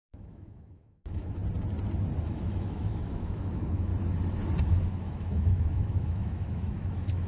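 Steady low road rumble of a car driving, heard from inside the cabin: tyre and engine noise with no clear tones. It comes in faintly and fades at first, then runs at full level from about half a second in.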